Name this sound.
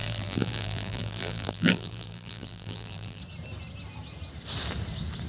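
dog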